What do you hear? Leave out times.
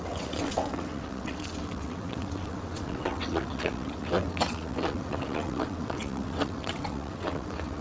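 Close-miked biting and chewing of crispy Korean fried chicken, a run of short sharp crunches between quieter chewing.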